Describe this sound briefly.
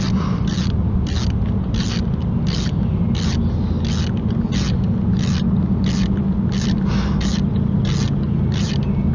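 Socket ratchet turning out an 8 mm valve cover bolt.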